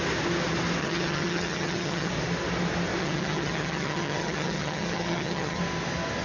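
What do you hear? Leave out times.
TTC Line 1 subway train pulling out of a station platform: a steady electric hum over the rumble of the train.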